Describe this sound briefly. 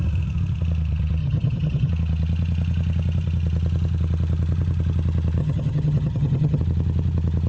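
2018 Moto Guzzi V7 III's air-cooled 744 cc transverse V-twin, breathing through Agostini short aftermarket pipes, started on the button.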